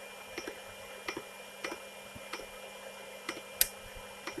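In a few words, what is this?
button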